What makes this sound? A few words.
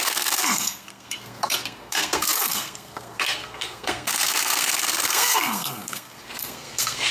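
impact wrench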